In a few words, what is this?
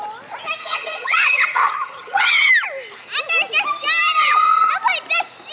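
children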